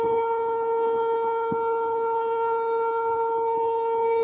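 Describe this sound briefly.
American Signal T-128 rotating electromechanical warning siren sounding a steady Full Alert tone on one unchanging pitch during a routine test. The level swells and dips gently as the horn turns.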